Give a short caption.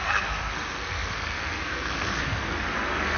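Diesel tractor engines running as tractors and tipping trailers unload chopped maize at a silage clamp.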